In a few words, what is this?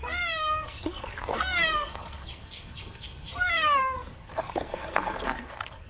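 kitten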